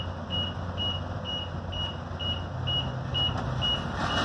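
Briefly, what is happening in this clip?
Commuter train door-closing warning.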